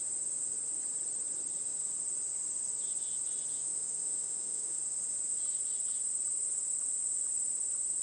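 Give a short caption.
A few faint bird chirps.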